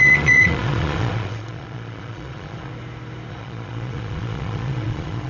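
Emerson microwave oven's keypad beeping a few times in quick succession during the first second as its buttons are pressed, then the oven running with a steady low hum.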